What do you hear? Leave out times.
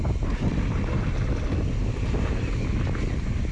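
Wind buffeting an action camera's microphone on a mountain bike descending a dirt trail at speed, mixed with the rumble of the tyres rolling over the ground. The rush is loud and steady.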